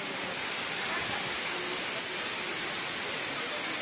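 Waterfall pouring down a rock face into a pool: a steady, even rush of falling water. Faint voices of people nearby sit under it, and a brief sharp sound comes near the end.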